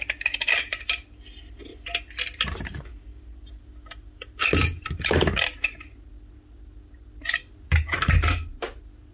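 Small metal parts of a Paslode gas nailer clinking and knocking against each other and the workbench as they are handled and set down, in several short clusters, the loudest about five seconds in and again near the end.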